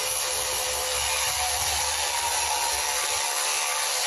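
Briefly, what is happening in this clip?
Electric toothbrush running in the mouth during brushing.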